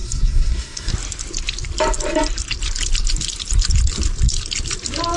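A thin stream of water running from an outdoor brass tap and splashing over a child's hands and onto the concrete below, with many small drips and splashes. A short voice sound comes about two seconds in, and a voice starts near the end.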